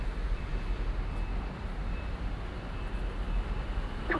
Sec., Xinhai Rd., Da'an Dist. - Traffic and Frog sound
Traffic Sound, Frog sound, Next to the park